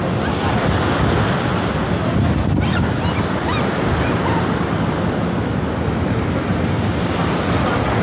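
Ocean surf washing on the beach, heard as a steady rush with wind buffeting the microphone. There is a brief low thump about two and a half seconds in.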